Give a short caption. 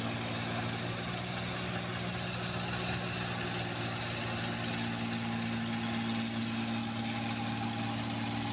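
New Holland 1545 combine harvester cutting rice, its diesel engine running loud and steady under the busy noise of the machine's workings.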